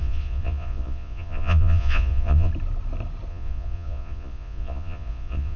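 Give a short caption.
Sounds of a fishing kayak on choppy water: a low rumble with water against the hull and scattered knocks and clicks of gear being handled.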